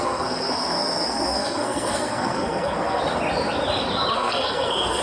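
Outdoor ambience: a steady high insect trill with a few short bird chirps over the middle of the stretch, over a broad background hiss.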